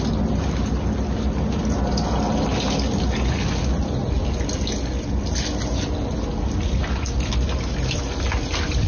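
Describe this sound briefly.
Water running from a wall tap into a sink and splashing as shampoo is rinsed out of hair by hand, with scattered drips and splashes.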